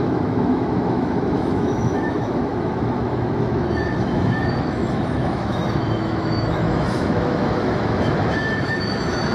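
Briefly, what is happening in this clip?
Older high-floor tram running by on rails.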